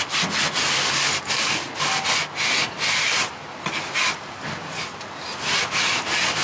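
A cleaning wipe rubbed up and down a carbon fishing pole section, a run of short scrubbing strokes with a quieter lull about halfway through.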